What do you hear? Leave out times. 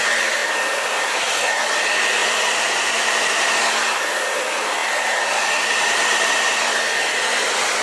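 Handheld hair dryer running steadily, a constant rushing of air with a faint steady whine, blowing across wet acrylic pour paint.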